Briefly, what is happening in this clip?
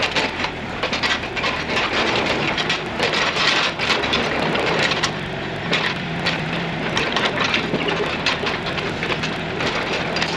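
Dry hay rustling and crunching: a dense, continuous run of small crackles and snaps.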